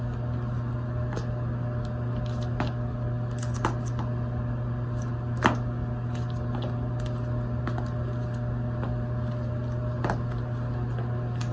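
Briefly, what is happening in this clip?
Chunky platform high heels clicking on a tile floor in slow, irregular steps, a few strikes louder than the rest, over a steady low hum.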